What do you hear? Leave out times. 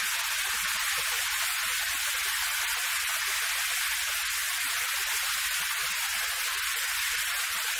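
Steady rain falling on a wet street: an even hiss with almost no low rumble.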